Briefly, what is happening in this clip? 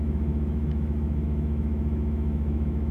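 Steady low machine hum, a drone of several even low tones that holds level without change.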